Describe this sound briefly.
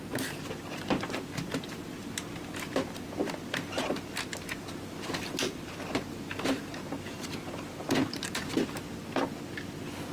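Scattered plastic clicks and knocks from a Dell Vostro 3460 laptop's battery being fitted back into its bay and the laptop being handled.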